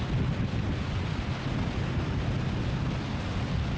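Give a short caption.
Wind rushing over an action camera's microphone at motorway speed, a steady loud roar with a low rumble underneath.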